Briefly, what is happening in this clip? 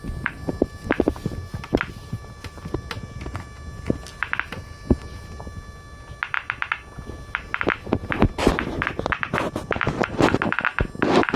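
Wallac RD-5 Geiger-Müller counter clicking.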